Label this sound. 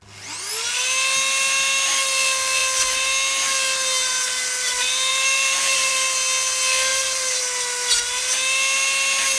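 rotary tool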